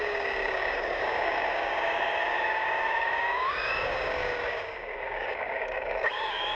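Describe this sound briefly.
Losi TLR 22T electric RC stadium truck's motor and drivetrain whining as it drives, over a hiss of tyres on asphalt. The pitch rises and falls with speed.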